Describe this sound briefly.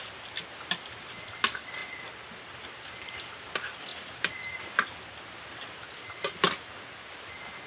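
Spoons and forks clinking and scraping against plates and bowls during a meal. The clinks are sharp and irregular over a steady background hiss.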